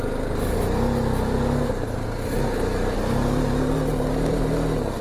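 BMW G310GS's 313 cc single-cylinder engine running as the motorcycle is ridden, its revs dipping about two seconds in and then rising again as the throttle is worked.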